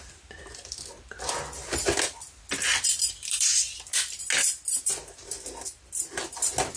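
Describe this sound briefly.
Paper and cardboard being handled: irregular rustling, crinkling and tapping as paper strips and tape are fitted and pressed onto a cardboard box, with metal bangle bracelets clinking now and then.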